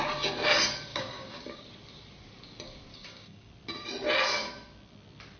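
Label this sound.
water, frying pan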